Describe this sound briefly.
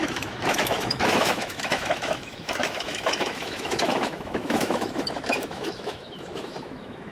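A loaded steel-mesh utility wagon rolled over bumpy grass, its metal grill parts and stainless steel tabletop rattling and clanking in quick irregular knocks.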